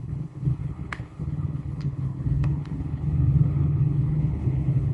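Four small, sharp clicks of a plastic fitness band and its strap being handled and tapped by fingers, over a low steady rumble that grows louder a little past halfway.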